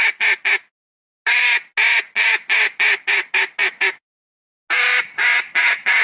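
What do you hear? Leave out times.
Mallard-type duck quacking in repeated runs of about six to ten quick quacks.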